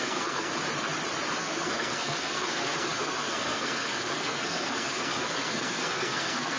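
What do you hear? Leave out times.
Waterfall water rushing, a steady even roar of falling water.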